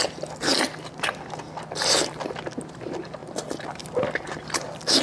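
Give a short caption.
Close-up eating sounds: a person bites into and sucks on a chewy, sauce-glazed piece of braised offal. There are several loud, wet bites and smacks at uneven intervals, with quieter chewing between them.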